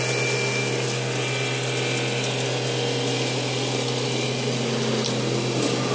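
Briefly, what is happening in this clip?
Kubota tractor's engine running steadily at working speed while brush hogging, a loud constant drone.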